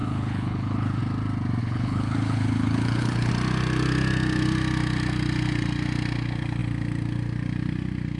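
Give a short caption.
Single-cylinder utility ATV engine running steadily as the quad is ridden through brush.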